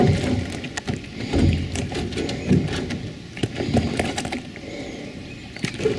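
Irregular light tapping and knocking, with scattered sharp clicks, quieter for a stretch near the end.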